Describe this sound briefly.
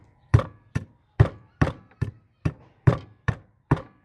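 Crows cawing in the background.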